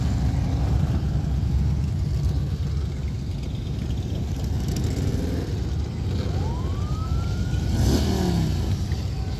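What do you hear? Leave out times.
A procession of Harley-Davidson motorcycles riding slowly past, their V-twin engines making a dense, steady low rumble, with a couple of louder throttle blips from passing bikes.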